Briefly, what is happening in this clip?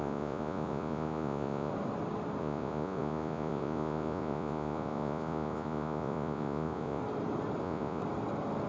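Steady jet engine noise from a Boeing 787-9 Dreamliner flying a display pass.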